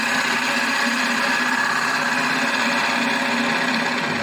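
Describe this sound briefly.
A gouge cutting the inside of a spinning acacia bowl on a wood lathe: a steady, rough scraping hiss of shavings coming off.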